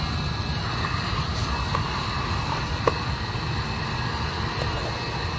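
Fire burning in a metal fire pit with cut-out holes: a steady low rumble with a few crackling pops, the loudest about three seconds in.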